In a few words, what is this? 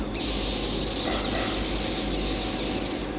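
insect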